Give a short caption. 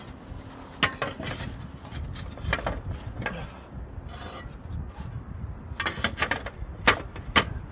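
Irregular knocks, clacks and scrapes of roofing materials being handled.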